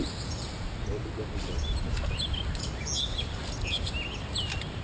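Songbirds calling and singing, a scatter of short high chirps and whistles with a gliding whistle near the end, over a steady low rumble.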